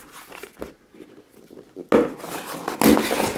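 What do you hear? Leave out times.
Cardboard packaging being handled.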